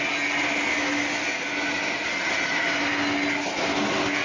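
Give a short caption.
Angle grinder running against steel plate: a steady motor whine over a rough hiss, its pitch shifting a little as the disc is pressed into the metal.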